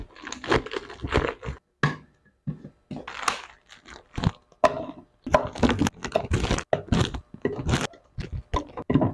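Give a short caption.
Plastic-wrapped snack packets and candies crinkling and rustling as they are handled and dropped into clear plastic canisters and glass jars, with irregular clicks and knocks against the containers.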